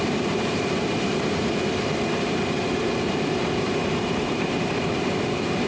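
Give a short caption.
Combine harvesters running steadily while cutting wheat: engine and threshing machinery giving a continuous, even mechanical noise with a constant hum.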